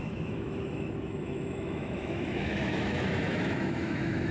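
Freightliner semi-truck with a trailer driving past: steady engine and tyre noise on the road, getting a little louder and hissier about halfway through.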